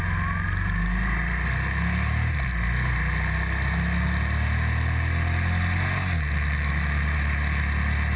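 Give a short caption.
Motorcycle engine on the move, gathering speed through the gears.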